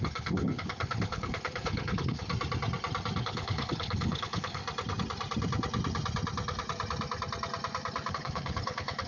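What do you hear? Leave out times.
Yanmar TF65R single-cylinder diesel engine of a two-wheel hand tractor running steadily under load as the tractor tills a muddy rice paddy.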